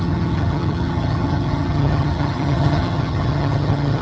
tube radio shortwave longwave noise interference lightning strikes
Listening to the shortwave during a thunder storm, you can hear the lightning strikes introduce short static noises to the signal, captured on an old tube radio with a long antenna.